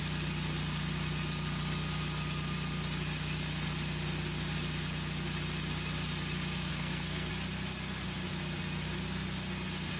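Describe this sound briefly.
Wood-Mizer LT15 band sawmill's engine running steadily under load as the band blade cuts through an ash log.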